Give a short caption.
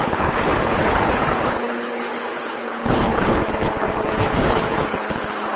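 Radio-controlled model Cessna 188 in flight, heard from its onboard camera.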